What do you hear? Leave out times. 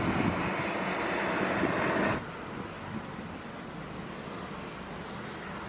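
Beechcraft King Air twin-turboprop engines and propellers running at taxi power as the plane rolls toward the listener, a steady low hum.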